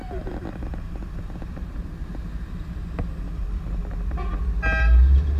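Classic cars driving slowly past, their engines rumbling. A car horn toots briefly about four and a half seconds in, and the engine rumble then builds to its loudest as a car passes close.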